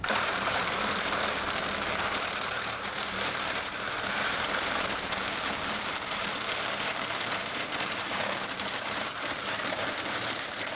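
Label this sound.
reciprocating saw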